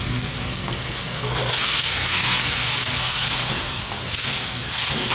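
Sauce sizzling in a hot wok while a metal ladle stirs it, scoops it up and pours it back. The sizzle surges several times, about one and a half seconds in and twice more near the end, as the ladle works the sauce.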